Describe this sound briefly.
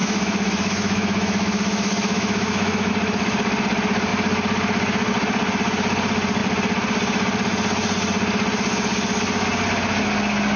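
An engine idling steadily, with an even low throb and hum that does not change.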